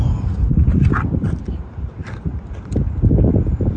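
Irregular low thumps and knocks of footsteps on asphalt and a handheld phone camera being moved, with low wind rumble on the microphone.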